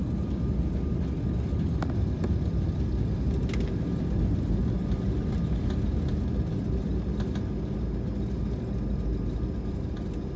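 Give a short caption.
Cabin noise inside an Airbus A220-300 landing: a steady rumble of airflow and its Pratt & Whitney PW1500G geared turbofans, with a thin steady whine.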